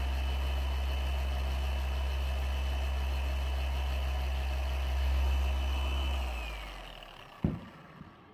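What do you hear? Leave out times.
Porter-Cable high-speed electric buffer running steadily while a foam pad polishes a wooden shift-knob ball.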